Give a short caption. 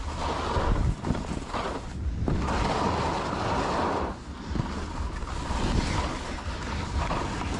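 Wind rushing and buffeting over the microphone during a downhill ski run, with skis scraping over the snow; the noise swells and eases in gusts.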